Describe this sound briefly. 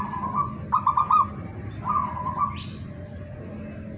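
Caged zebra dove (perkutut) cooing.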